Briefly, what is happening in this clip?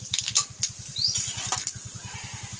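Whole cumin seeds spluttering in hot oil in a kadai, with onion and bay leaves: irregular sharp crackles and pops.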